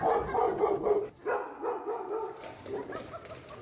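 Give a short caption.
A dog barking, yipping and whimpering.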